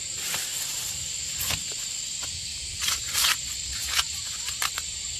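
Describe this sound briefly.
Steady high-pitched insect drone, with scattered short rustles and clicks of someone moving and handling things close by.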